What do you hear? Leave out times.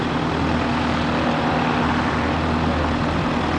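Beechcraft Duchess twin-engine piston airplane taking off at full power, its two four-cylinder Lycoming engines and propellers droning together.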